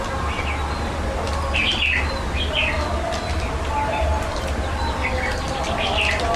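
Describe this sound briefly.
Small clicks and mouth sounds of people eating soft cake with wooden spoons, over birds chirping in short bursts in the background and a steady low hum.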